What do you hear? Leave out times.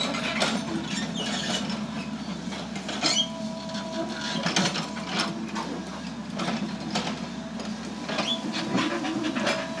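Foton Lovol FR150-7 crawler excavator running steadily under load, with frequent sharp metal clanks and knocks from the bucket and tracks as it pushes earth and brush.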